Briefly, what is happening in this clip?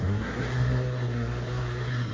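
Can-Am Maverick side-by-side's V-twin engine revving hard as it powers through a mud hole, held at high revs with the hiss of tyres throwing mud and water.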